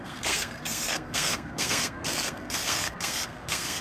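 Aerosol spray can of primer hissing in short repeated bursts, about two to three a second, as a motorcycle wheel is given a light coat.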